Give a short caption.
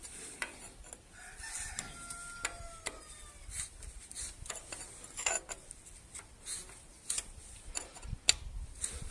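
Irregular metal clicks and scrapes of a wrench tightening the nut on a gas pipe's main valve.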